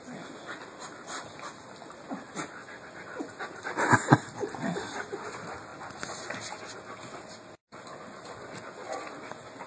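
A boxer and a smaller dog play-fighting over a rope: faint panting and scuffling, with a short louder burst of two sharp sounds about three and a half seconds in.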